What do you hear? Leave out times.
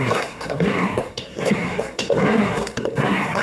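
Immersion blender on its lowest speed puréeing butternut squash soup in a stainless steel Instant Pot inner pot.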